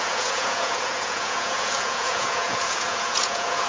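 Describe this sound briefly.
Kubota ER470 four-row combine harvester running steadily: a constant mechanical whir with a faint steady whine and a few brief sharp ticks.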